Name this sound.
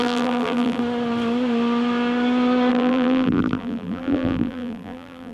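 rally car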